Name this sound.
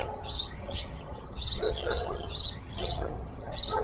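bird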